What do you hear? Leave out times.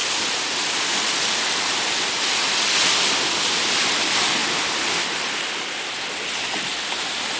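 Choppy sea waves breaking and washing against the shore.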